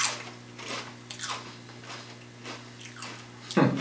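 A person bites into a tortilla chip loaded with guacamole and chews it, a sharp crunch at the bite followed by smaller crunches about every half second. A louder, deeper thud comes near the end.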